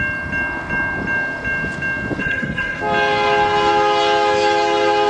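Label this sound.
train horn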